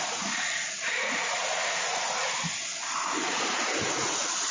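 Air-resistance fan flywheel of a Concept2 rowing machine whirring as it is rowed hard, a steady rushing hiss.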